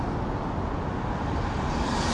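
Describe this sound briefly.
Road traffic.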